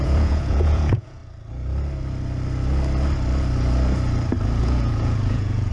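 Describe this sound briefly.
Motorcycle engine running while riding, with rushing wind noise on the camera microphone.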